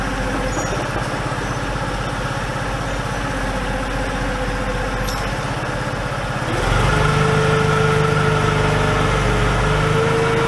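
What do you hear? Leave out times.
An engine running steadily, its pitch wavering a few times early on.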